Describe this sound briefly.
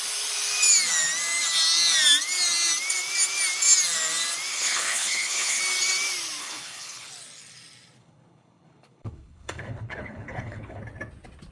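Hand-held angle grinder with a sanding disc sanding a spinning wooden vase on a lathe: a steady motor whine that dips in pitch each time the disc is pressed into the wood, over the hiss of abrasive on wood.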